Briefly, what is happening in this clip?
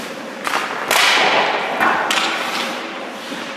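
Hockey skate blades scraping and carving across the ice in repeated short strokes, with occasional thuds and knocks from goalie pads, stick and puck. A steady hum runs underneath.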